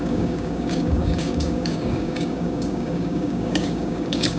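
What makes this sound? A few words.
whisk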